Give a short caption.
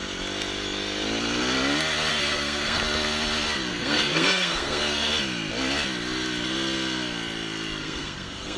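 Dirt bike engine being ridden hard, heard close up from the bike itself: the revs climb and drop back again and again as the rider accelerates, shifts and backs off around the track.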